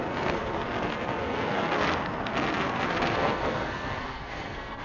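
Wind rushing over the camera microphone, a steady noise that eases slightly near the end.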